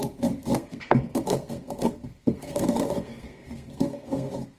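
Black peppercorns being crushed and ground with a stone pestle in a heavy stone mortar: quick, irregular knocking and scraping strokes, several a second, with a brief pause about halfway through.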